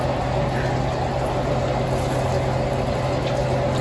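A steady low hum with an even hiss over it, unchanging, with no distinct events.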